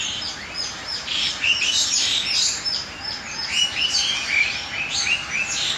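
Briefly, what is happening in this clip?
Many small birds chirping and twittering together, a dense, continuous chorus of short high calls.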